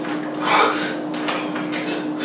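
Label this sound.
breathing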